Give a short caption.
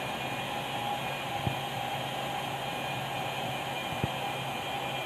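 A CNC router running steadily: a hiss with a constant hum and whine.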